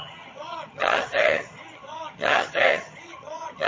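Crowd of protesting doctors chanting a slogan in call and response: one voice calls out, and the group answers with two loud shouted beats. The cycle repeats three times, about every one and a half seconds.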